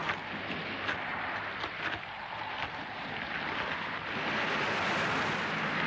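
Steady rushing noise with a few light knocks in the first two seconds, growing louder from about four seconds in.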